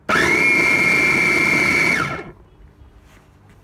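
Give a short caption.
Electric fufu blender's top-mounted motor run in pulses: ten separate bursts of motor whine, each rising quickly to speed and stopping sharply.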